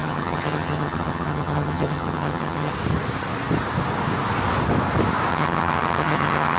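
Road traffic: cars driving by in a steady rumble, with one vehicle's tyre noise swelling near the end.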